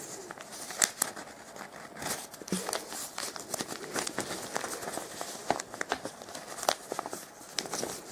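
Origami paper rustling and crinkling as hands tuck a folded module's flap inside another and pull it tight, with many small, irregular crackles.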